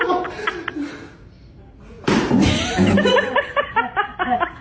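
A group of people laughing. Laughter tails off, there is a short lull, then a sudden loud burst about halfway through, followed by quick, rhythmic ha-ha laughter.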